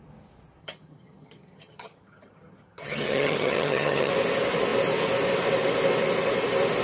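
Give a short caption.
Kirby upright vacuum cleaner, converted to bagless, running steadily on a rug with a high whine over its motor noise.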